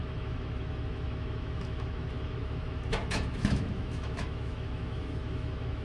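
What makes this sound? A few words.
pump motor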